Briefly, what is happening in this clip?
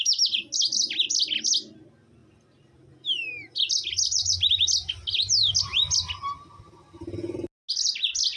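Yellow-fronted canary (Mozambique canary) singing in full voice: repeated bursts of fast rolling trills, high-pitched, with a few falling whistled notes between them and short pauses between phrases.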